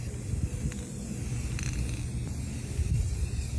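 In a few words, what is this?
spray paint can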